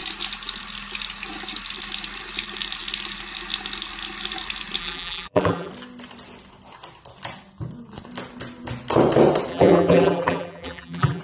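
Tap water running steadily from a bathroom faucet into a sink, cutting off abruptly about five and a half seconds in. It is followed by a scatter of light clicks and knocks, a few of them louder.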